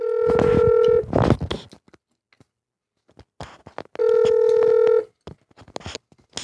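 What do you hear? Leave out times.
Telephone ringback tone heard through a phone's speaker while an outgoing call waits to be answered.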